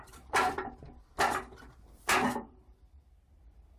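Wooden dummy (muk yan jong) being struck by forearms and hands on its wooden arms: four solid wooden knocks, roughly one every 0.8 s, with a few lighter taps between them, all within the first two and a half seconds.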